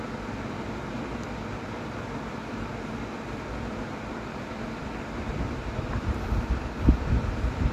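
Steady, fan-like background hiss. In the last few seconds, low rumbling bumps of handling or wind noise on the microphone join it, with one sharper bump near the end.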